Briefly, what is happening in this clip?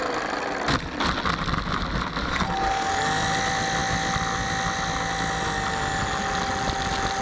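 Onboard sound of a Super Cub LP electric RC plane's motor and propeller running, the pitch rising and falling with throttle.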